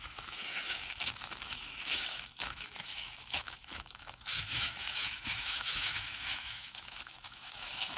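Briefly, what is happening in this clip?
Foam-bead slime (floam) squeezed and stretched in the hands, a dense crackling.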